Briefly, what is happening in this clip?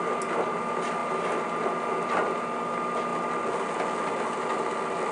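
Steady hum and whine of an induction hob heating a stainless steel pot of soup, with a few sharp clinks of utensils and a metal tray against the pot as ingredients are stirred and tipped in.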